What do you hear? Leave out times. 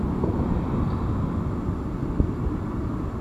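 Slow Union Pacific freight train rolling past.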